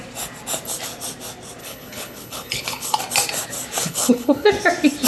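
Metal spoon scraping pizza sauce out of a glass jar: faint small ticks at first, then a quick series of louder rasping scrapes in the second half.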